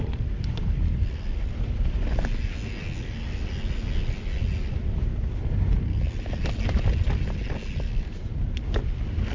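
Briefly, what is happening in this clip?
Mountain bike ridden along a sandy dirt trail: a steady low rumble of wind and tyres, with frequent clicks and rattles from the bike as it goes over bumps.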